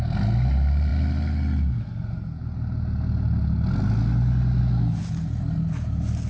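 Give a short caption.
Cummins straight-six turbodiesel of a lifted Dodge Ram pickup, revving up and down over and over as the truck works its way through deep mud ruts.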